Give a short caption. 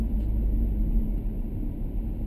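Car engine and road noise heard from inside the cabin while driving, a steady low rumble.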